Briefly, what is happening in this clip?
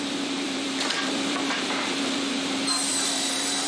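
Table saw running with a steady hum, its blade ripping boards lengthwise. The cutting noise swells and drops away in long stretches as each board is fed through and cleared.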